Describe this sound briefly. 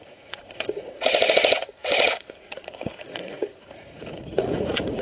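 Airsoft gun firing two short full-auto bursts of rapid clicks, one right after the other.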